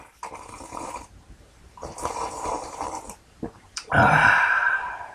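A person making three rough, breathy vocal noises, each about a second long; the last is the loudest.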